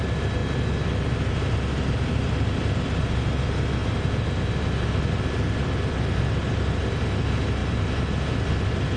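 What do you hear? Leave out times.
Eurocopter AS350B3 Ecureuil helicopter in cruise, heard inside the cabin: a steady deep rotor and airframe rumble with a thin, constant high whine from its Turbomeca Arriel 2 turboshaft engine.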